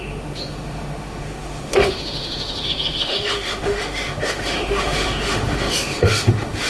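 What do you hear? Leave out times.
A wire whisk and utensils clinking and scraping against a metal pan.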